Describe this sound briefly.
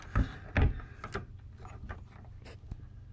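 Handling noise from the power supply being worked on by hand.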